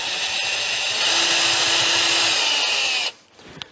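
Cordless drill boring into the broken aluminium thread of a mirror mount on a motorcycle's front brake fluid reservoir. It grows louder about a second in and stops suddenly a little after three seconds, followed by a sharp click near the end.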